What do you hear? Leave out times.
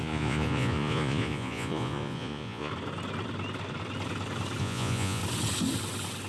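Mahindra tractor's diesel engine running steadily while its tipping trolley is raised to dump crop straw, with sharp knocks and clanks now and then.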